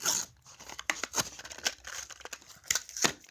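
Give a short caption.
A Matchbox toy car's blister pack being torn open by hand: the cardboard backing card ripping and the clear plastic blister crinkling as it is peeled away, in irregular crackles with several louder rips.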